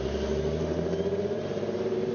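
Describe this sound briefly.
John Deere 8430 tractor's diesel engine running while pulling a Horsch Tiger cultivator.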